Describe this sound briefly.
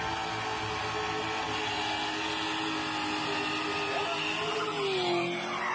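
Burnout car's engine held at high revs while the spinning rear tyres squeal and smoke.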